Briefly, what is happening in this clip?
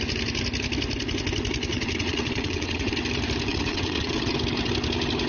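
Light dump truck's diesel engine running steadily at low revs as the truck creeps across muddy ground, with a rapid, even pulse.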